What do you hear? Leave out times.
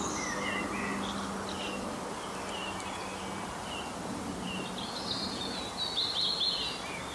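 Pileated woodpecker nestlings begging at the nest hole.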